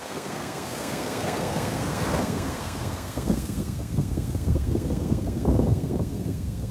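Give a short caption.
Ocean surf washing on a sandy beach.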